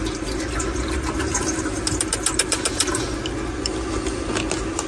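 A steady low mechanical hum. About two seconds in, a quick run of light clicks comes at about seven a second, and a few single clicks follow near the end.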